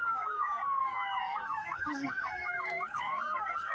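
Emergency vehicle sirens sounding together: one on a fast yelp, about three up-and-down sweeps a second, over another on a slow rising and falling wail. A steady horn blast cuts in just at the end.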